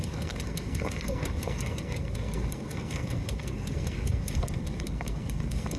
Soundscapes > Urban
bicycle wheels and the outside
Repetative "clicking" of the wheels on the bicycle. Walking steps and voices in the background. Recorded with recording app on phone (oppoA CPH2333)
bicycle, urban